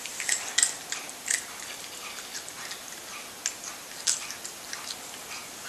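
A cat crunching dry treats, a faint run of irregular sharp crunches that come thickest in the first couple of seconds and then more sparsely.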